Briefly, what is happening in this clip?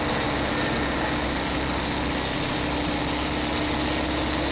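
Detroit Diesel Series 50 diesel engine of a TMC RTS-06 transit bus running steadily.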